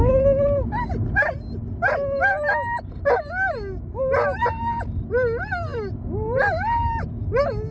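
Dog howling in a long string of short calls that rise and fall in pitch, inside a moving car's cabin with steady road rumble underneath.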